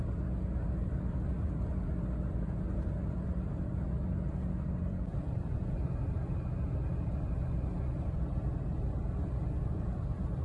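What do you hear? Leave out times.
Ford 7.3 Powerstroke turbo-diesel V8 in a 1996 F350 cruising at highway speed, heard from inside the cab: a steady engine drone with road noise.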